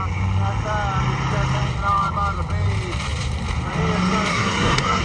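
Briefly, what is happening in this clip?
Off-road truck's diesel engine revving hard again and again, its pitch rising and falling in long sweeps, with tyres spinning in loose sand as it drags a wrecked vehicle.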